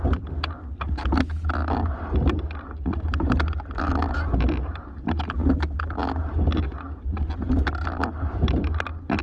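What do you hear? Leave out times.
Single scull being rowed, heard from a camera mounted on the boat.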